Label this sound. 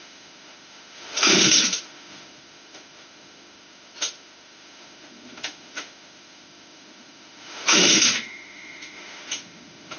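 recoil starter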